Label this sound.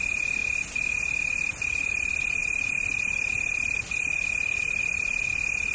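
cricket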